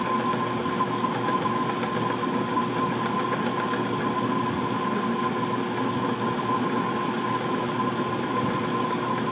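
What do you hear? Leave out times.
Small metal lathe running steadily while a taper cut is fed along a spoon bit with the compound slide, mixed with a shop fan.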